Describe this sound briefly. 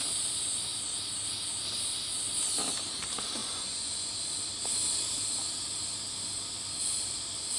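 Steady high-pitched hiss of a hot-air heat gun blowing, as used to shrink heat-shrink tubing over soldered wire joints, with a few light clicks of handling.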